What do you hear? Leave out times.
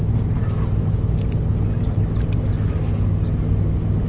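Steady low engine drone.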